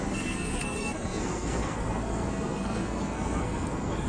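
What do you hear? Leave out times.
Steady rush of wind buffeting a phone's microphone on an open vehicle moving along a busy road, mixed with the engine and tyre noise of the surrounding traffic.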